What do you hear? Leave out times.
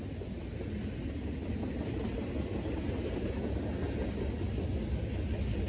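Freight cars of a Canadian National train rolling past close by: a steady heavy rumble with wheels clattering over the rail joints.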